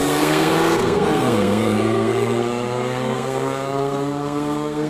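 A race car's engine passing close by, its pitch dropping as it goes past about a second in, then holding a steady, lower drone as it draws away. The sound breaks off abruptly just before the end.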